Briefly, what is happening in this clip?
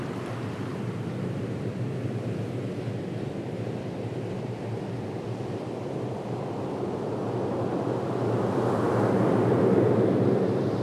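Steady rushing noise of sea surf and wind.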